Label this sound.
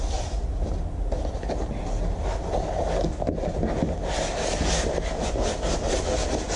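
paper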